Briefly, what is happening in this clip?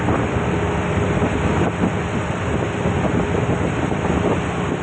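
Passenger ferry under way: the steady drone of the ship's engines, with wind buffeting the microphone and the rush of water along the hull.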